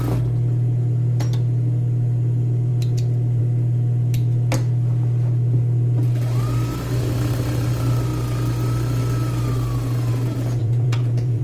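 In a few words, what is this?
sewing machine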